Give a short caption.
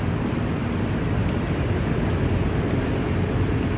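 Forest ambience.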